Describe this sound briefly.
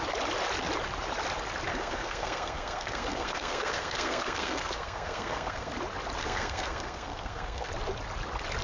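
Lake water lapping gently at a gravel shore.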